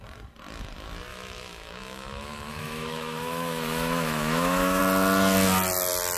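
Radio-controlled model airplane's engine and propeller at takeoff power, a steady buzzing note that grows louder as the plane runs down the runway and lifts off. The pitch dips briefly and rises again, then the sound fades away near the end.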